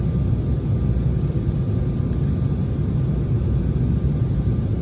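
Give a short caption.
Steady cabin noise of an Embraer E170 jet airliner in cruise: a low, even rumble of airflow and its turbofan engines.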